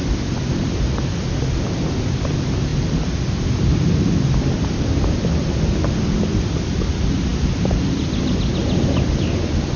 Vogelsang, ex Soviet base, Germany - Stepping on rotten floor boards in the derelict sports hall
The wooden floors in Vogelsang's sports hall crack underfoot. But outside trees now grow unhindered throughout this abandoned Soviet military base, now a nature reserve. It is a 2km walk from the station or nearest road. One is free to explore the derelict buildings, which are open to wind and weather. It is an atmospheric place that surprises with unexpected details like colourful murals and attractive wallpapers in decaying rooms. There is a onetime theater and a sports hall with ancient heating pipes dangling down the walls. Lenin still stands carved out in stone. Forest wildlife is abundant and springtime birds a joy to hear.